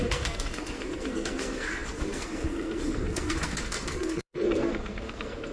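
Domestic pigeons cooing, a continuous chorus of low warbling coos with scattered faint clicks. The sound cuts out completely for a split second about four seconds in.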